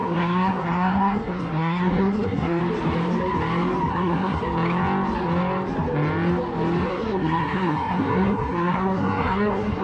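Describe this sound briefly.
Sports car doing donuts: its engine held at high revs with the pitch wavering up and down as the throttle is worked, over continuous tyre squeal from the spinning rear wheels.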